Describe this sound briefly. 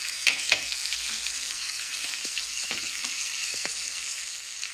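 Small cornflour-coated whole fish sizzling in hot oil in a frying pan.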